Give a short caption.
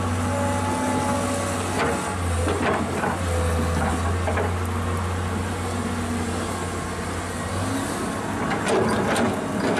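Komatsu PC210 crawler excavator's diesel engine running under hydraulic load, its pitch shifting up and down as the boom and bucket move. A few sharp knocks and scrapes come as the bucket works the earth pile.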